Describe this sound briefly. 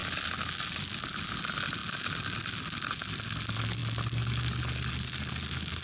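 Whole bluegill frying in hot oil in a steel pan, with a steady sizzle full of small crackles and spits.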